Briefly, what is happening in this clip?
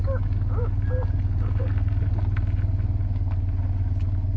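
Steady low rumble of a running car heard from inside its cabin.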